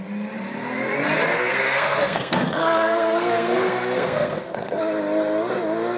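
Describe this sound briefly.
A car engine revving, starting a moment in with a climbing pitch.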